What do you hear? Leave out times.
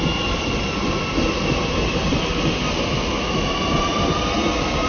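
Z 50000 Francilien electric multiple-unit trains running past: a steady rumble of wheels on rail with high whining tones that glide up and down in pitch.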